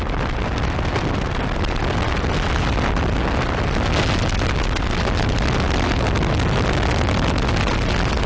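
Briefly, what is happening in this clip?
Airflow rushing and buffeting over the microphone in the open cockpit of a Cimbora two-seat glider in gliding flight. The noise is steady and heavy in the lows.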